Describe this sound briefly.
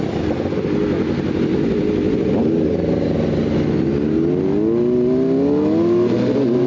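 Sport motorcycle engines revving.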